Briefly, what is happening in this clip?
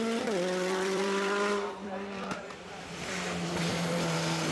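Ford Escort WRC rally car's turbocharged four-cylinder engine at full throttle, pulling up through the gears. The note rises steeply, drops at each upshift and climbs again, with a few short breaks where the throttle is lifted.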